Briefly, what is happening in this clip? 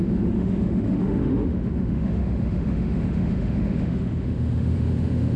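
IMCA Modified race car's V8 engine, heard from inside the car, revving up and falling back again and again as it runs laps.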